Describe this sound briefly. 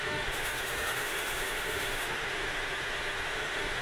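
AnkerMake M5 3D printer's print-head cooling fans running steadily, an even whirr with a faint constant tone in it.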